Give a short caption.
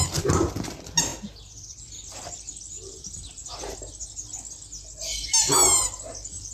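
Dog barking in short bursts during play.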